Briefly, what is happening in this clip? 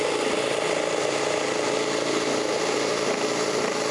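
An electric drill driving a plastic reciprocating saw attachment whose blade is cutting through a thick wooden plank: a steady motor whine over the rasp of the blade.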